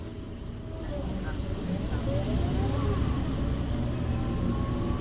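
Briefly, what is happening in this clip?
Mercedes-Benz O405 city bus heard from inside the cabin over a wheel arch.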